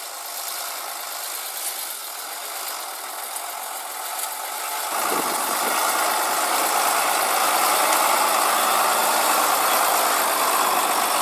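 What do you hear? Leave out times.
Diesel tipper lorries running on sandy ground.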